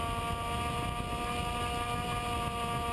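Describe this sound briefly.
Electric motor and pusher propeller of a Bixler RC foam plane, heard from its onboard camera in flight. The motor whines steadily with a pitch that drifts gently up and down, over wind rushing past the plane.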